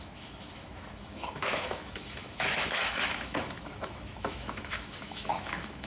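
A French bulldog in a plastic cone collar getting up and moving about on a concrete floor. Its claws click and the cone scuffs and rustles in irregular bursts that start about one and a half seconds in and are loudest around the middle.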